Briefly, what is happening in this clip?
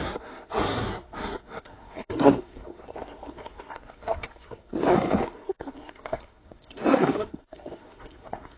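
Spicy rice noodles being slurped from a cup of broth in several loud bursts, with wet chewing and small mouth clicks in between.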